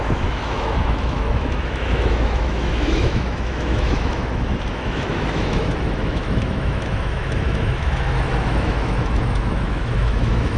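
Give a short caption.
Steady rush of wind on the microphone, with a deep rumble, plus tyre and car traffic noise, while riding a Xiaomi Mi Pro 2 electric scooter on a city road.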